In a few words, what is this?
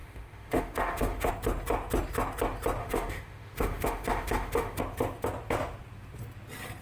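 knife chopping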